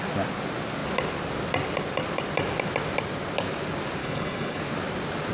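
A metal knife and fork clinking against a ceramic plate while cutting into a baked rice cake: about ten quick, ringing clicks over two and a half seconds, then stopping.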